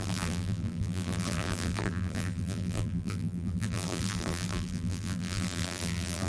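Yellow padded paper mailer envelope crinkling and rustling in hands as a box is worked out of it, in a scatter of small crackles, with a louder rustle about five and a half seconds in.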